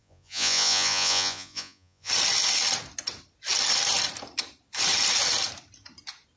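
Plastic LEGO Technic gears and axles whirring as the gear train is cranked by hand in four spurts of about a second each. They spin a LEGO Power Functions M motor that is working as a dynamo.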